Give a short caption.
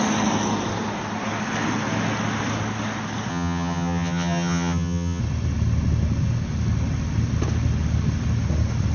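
Race convoy vehicles passing close by: cars and motorcycles running, their engine notes rising and falling as they go past, over steady road noise.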